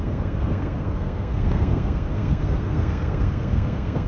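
Motorcycle engine running at a steady riding speed, with wind rushing over the microphone.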